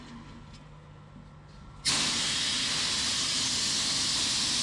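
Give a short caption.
Kenworth C500 winch truck's diesel engine pulling hard.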